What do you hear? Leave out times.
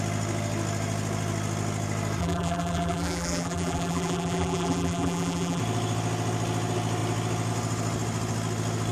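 Ursus C-355 tractor's diesel engine running under way through a stainless-steel Suprowski exhaust muffler.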